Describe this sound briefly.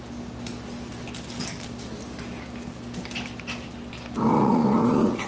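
Two small terriers playing, with loud pitched play vocalisations.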